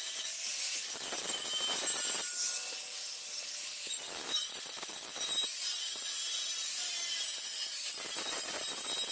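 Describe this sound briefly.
Handheld electric angle grinder grinding a steel bar, throwing sparks.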